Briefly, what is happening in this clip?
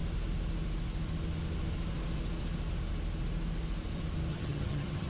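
Helicopter engine and rotor running steadily: a loud, even drone with a constant low hum, unchanging throughout.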